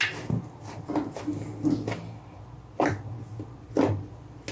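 Hands squeezing and pulling a large batch of fluffy shaving-foam and glue slime, giving irregular sticky pops and squelches, the sharpest about three and four seconds in.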